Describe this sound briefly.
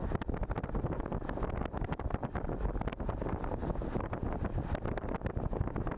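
Wind buffeting the microphone of a camera held out sideways from a moving car: a loud, gusty, uneven rumble over the car's road noise.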